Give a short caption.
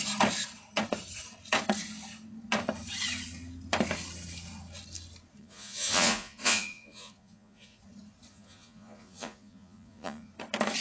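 Hockey stick with a wax-coated blade (no tape) striking and handling pucks on pavement beside the microphone: a run of irregular sharp clacks and clatters.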